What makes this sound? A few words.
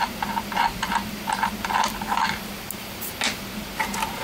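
nut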